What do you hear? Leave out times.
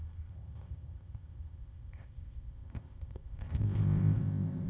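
A Volvo 262C accelerating hard, heard from inside the cabin.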